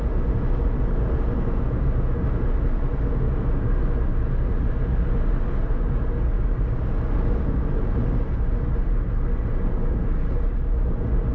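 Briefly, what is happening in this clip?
Steady road and engine noise inside a moving Suzuki Alto at cruising speed: a low tyre rumble with an even engine drone.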